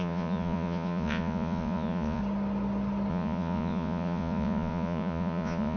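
Steady low mechanical hum with a strong constant tone, and a few faint clicks.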